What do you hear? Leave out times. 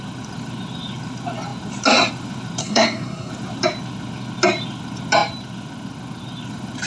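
Oil palm fruit bunches being speared with a spiked pole and thrown onto a pickup truck's load of bunches: a string of sharp, separate knocks and thuds.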